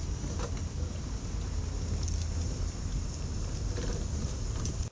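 Wind buffeting the camera's microphone: a heavy low rumble under a steady hiss, cutting off abruptly near the end.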